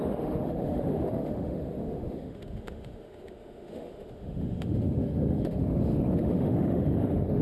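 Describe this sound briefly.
Steady low rush of wind and rolling noise from a blokart land yacht running over beach sand, sounding muffled.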